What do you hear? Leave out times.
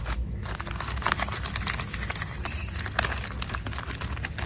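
Black plastic courier bag crinkling and crackling in a dense run of short crackles as it is handled, over a steady low hum.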